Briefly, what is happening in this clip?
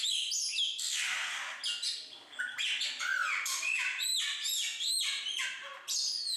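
Caged pet birds, a common myna and a cockatiel, calling almost nonstop.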